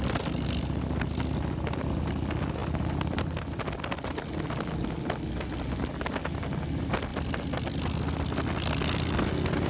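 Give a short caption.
Motorcycle engine running steadily at road speed, heard from the pillion seat, with wind buffeting the microphone.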